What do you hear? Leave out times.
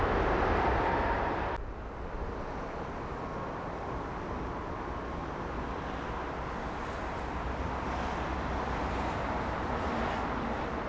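Boeing 777 jet engines (GE90 turbofans) loud through the landing rollout: a fading high whine just after touchdown.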